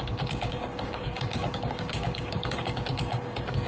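Computer keyboard typing: a quick, irregular run of keystrokes as a short phrase is typed into a search box.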